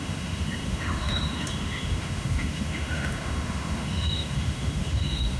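Distant wild turkey gobblers gobbling faintly from the roost, several times.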